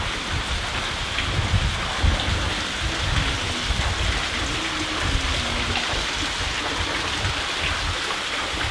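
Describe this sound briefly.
Water dripping and falling inside a disused railway tunnel, a steady rain-like hiss, with irregular low thumps underneath.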